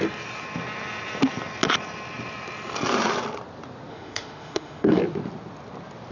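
A plastic paintball pod being handled on a table: about six sharp clicks and knocks, with a short rush of noise a little past the middle.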